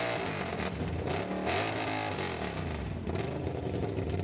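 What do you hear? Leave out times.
Custom Triumph motorcycle's parallel-twin engine revved hard over and over, the pitch climbing and falling in repeated waves.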